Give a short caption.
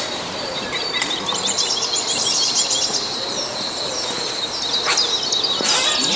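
Songbirds singing in a busy chorus of short chirps and trills over faint outdoor background noise.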